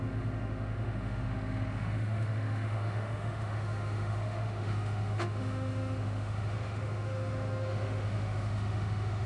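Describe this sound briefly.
Diesel engine of a JCB tracked excavator running steadily under load as it digs and loads mud, a continuous low drone.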